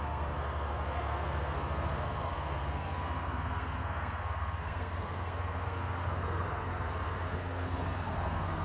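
A steady low rumble with a faint hum in it, unchanging throughout.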